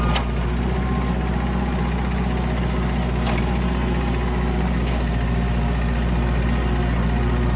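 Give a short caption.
Engine of the machine lifting a heavy pile of lumber offcuts, running steadily with a deep hum.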